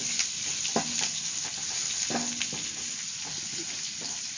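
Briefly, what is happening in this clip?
Chopped green vegetables sizzling in oil in a frying pan on a camp stove, a steady high hiss that slowly fades.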